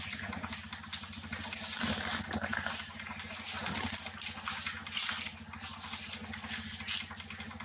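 Dry leaf litter rustling and crackling in short, irregular bursts as small monkeys move about on it, with a sharp snap about two seconds in, over a faint steady low hum.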